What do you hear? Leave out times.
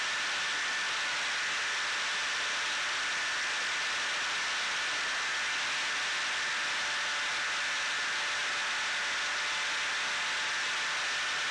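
Onboard audio of a Caipirinha 2 flying-wing FPV drone in cruise: the steady whine of its electric motor and propeller over rushing wind noise, the whine's pitch drifting slightly.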